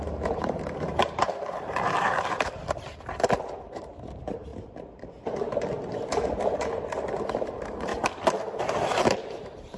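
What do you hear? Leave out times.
Skateboard wheels rolling over paving and concrete, broken by repeated sharp clacks and knocks of the board during trick attempts.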